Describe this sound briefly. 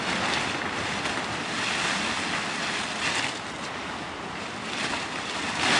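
Leafy fodder-tree branches rustling and swishing as they are pulled and gathered.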